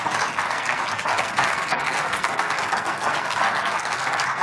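Congregation applauding: many hands clapping at a steady level.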